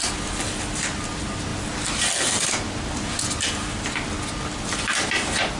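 Light rustling and crinkling of a sterile IV Tegaderm film dressing and its paper packet being handled and peeled, with a few small sharp clicks. There is a longer rustle about two seconds in and a quick cluster of crinkles near the end.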